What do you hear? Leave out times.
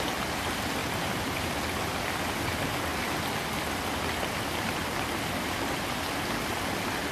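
Steady rain falling on the water of a canal.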